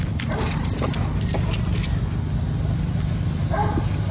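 A person and a basset hound walking on a sidewalk: irregular light clicks and steps over a steady low rumble.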